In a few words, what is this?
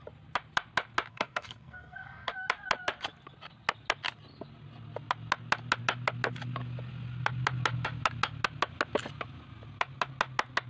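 wood chopping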